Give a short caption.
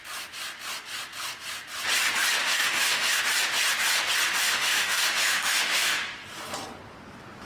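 Sandpaper rubbed back and forth by hand on a weathered wooden coffee-grinder part, in quick, even strokes.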